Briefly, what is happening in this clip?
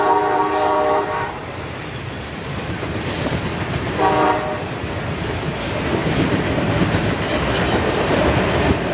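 Diesel freight locomotive horn sounding a series of long blasts.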